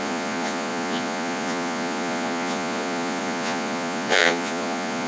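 An online chess board's move sound: one short click about four seconds in as a piece is played. Faint light ticks and a low steady hum sit underneath.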